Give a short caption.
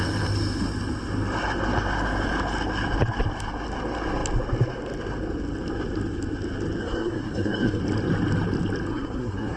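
Underwater sound on a scuba dive: a steady rushing noise with a low hum from a boat's engine carried through the water, the hum dropping out briefly now and then.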